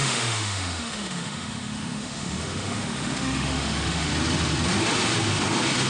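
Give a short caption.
The 2000 Suzuki Carry Extra's 1.0-litre four-cylinder engine is revved with the throttle.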